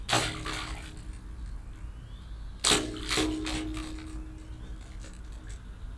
wasserorchester, platsch klavier
H2Orchester des Mobilen Musik Museums - Instrument Platsch Klavier - temporärer Standort - VW Autostadt
weitere Informationen unter